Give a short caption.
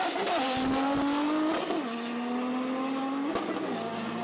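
Two cars launching in a drag race and accelerating hard down the strip. Their engine note climbs steadily and drops back at each upshift, several times over.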